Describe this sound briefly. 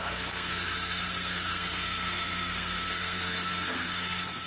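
Vertical band sawmill running and cutting planks of light, soft pulai wood.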